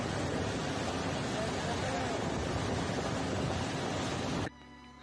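Rockfall from a cliff face: a steady rushing rumble of falling rock and earth, mixed with wind on the phone's microphone and faint voices. It cuts off abruptly near the end.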